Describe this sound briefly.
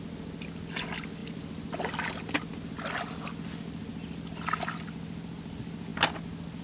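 Hands moving and splashing in shallow muddy paddy water, with irregular short splashes, sloshes and drips as snails are picked out by hand.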